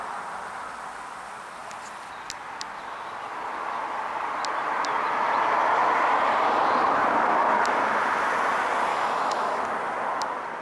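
Steady rushing of motorway traffic, swelling for a few seconds mid-way as vehicles pass closer, then easing off near the end. A few faint sharp ticks sound over it.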